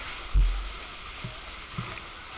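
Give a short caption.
Fire hose water jet spraying with a steady hiss and splashing onto a flooded concrete floor, with a few dull thumps.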